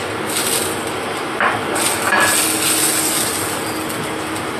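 Butter melting and starting to sizzle in a hot wok as a wooden spatula pushes it around, with two sharp knocks of the spatula against the pan about one and a half and two and a half seconds in.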